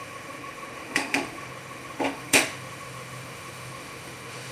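A steel spoon knocking against a steel saucepan of diced potatoes as they are stirred: four short clinks, two close together about a second in and two more a second later, over a steady low hum.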